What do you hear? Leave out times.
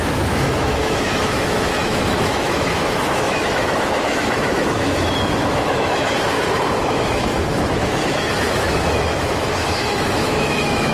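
Double-stack intermodal container freight train passing at close range: the steady, loud rolling noise of its car wheels on the rails.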